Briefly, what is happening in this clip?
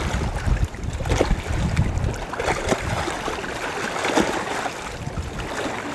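Shallow river water sloshing and splashing around a landed paddlefish held in the shallows.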